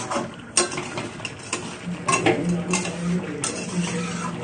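Metal spatula scraping and knocking against a steel pan as chicken pieces are stirred and slow-fried in their spices, in irregular strokes about every half second to second.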